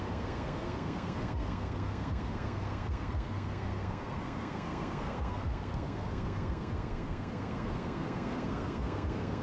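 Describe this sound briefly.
Surf washing onto a sandy beach as a steady rushing noise, with wind buffeting the microphone in irregular low thumps.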